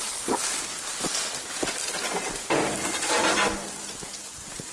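Dry brush rustling and crackling, with twigs snapping, as someone pushes through the undergrowth; a louder burst of rustling comes about three seconds in.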